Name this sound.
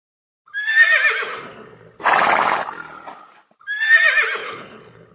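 horse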